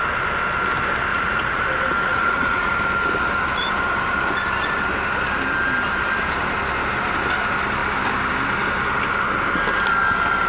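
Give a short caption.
Caterpillar D6H XL crawler bulldozer's diesel engine running steadily with a high whine.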